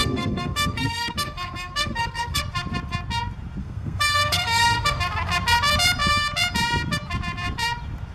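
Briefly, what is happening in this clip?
Military bugle sounding a ceremonial call.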